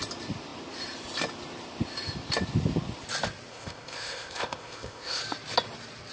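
Irregular metallic clinks and chain rattle as a long iron bar, chained around a hand pump's iron pipe, is worked as a lever, with a few dull thumps about halfway through.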